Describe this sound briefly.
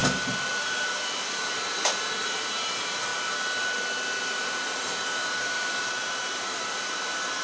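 Many graphics-card cooling fans on open-frame GPU mining rigs running at once.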